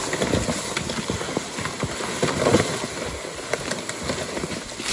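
Irregular crunching footsteps on a leaf-littered forest trail, with a plastic sled scraping and rustling over the ground and brush as it is dragged along loaded with a dead black bear.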